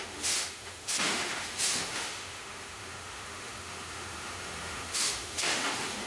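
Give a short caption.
Power hammer striking a white-hot steel workpiece in open-die forging.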